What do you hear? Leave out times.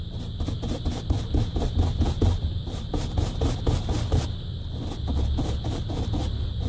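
A brush scrubbing a TV's T-con circuit board in rapid back-and-forth strokes, cleaning around a surface-mount chip.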